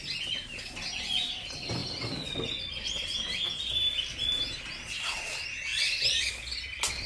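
Canaries singing: a rapid, running trill with many short chirps over it.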